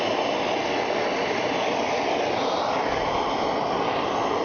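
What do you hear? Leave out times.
Hand-held gas torch burning steadily and loudly while it heats a copper boiler for silver soldering.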